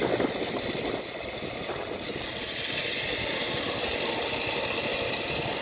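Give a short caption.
A small engine running steadily.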